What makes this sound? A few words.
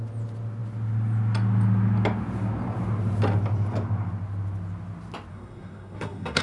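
metal parts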